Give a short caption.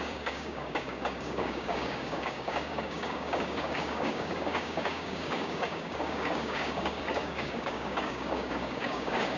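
Freight train of State Railway of Thailand container flat wagons rolling past at steady speed, wheels clattering over the rail joints in a continuous clickety-clack over a low rumble.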